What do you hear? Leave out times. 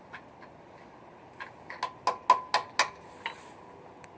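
Hammer blows on steel at a truck's rear wheel hub, tightening the outer spindle nut.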